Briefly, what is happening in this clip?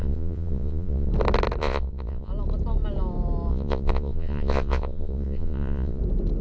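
Steady road and engine rumble heard from inside a moving car's cabin, with faint, intermittent voices over it.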